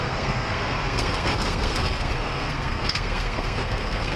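Airbus A320 on its landing roll, heard in the cockpit: steady rumble of the wheels on the runway with a few sharp knocks.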